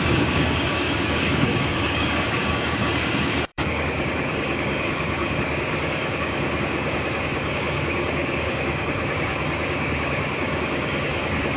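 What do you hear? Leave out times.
Boat engine running steadily, a continuous low hum.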